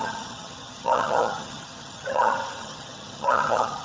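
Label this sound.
animal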